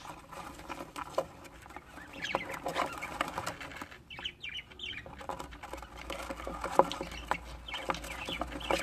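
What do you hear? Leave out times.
Budgerigar chicks shuffling in a plastic nest tray: claws scratching and pattering on the plastic and shavings, mixed with their chirping.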